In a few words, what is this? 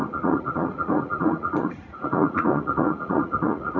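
fetal heartbeat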